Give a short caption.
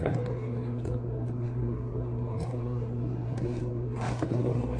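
Light tabletop handling noises.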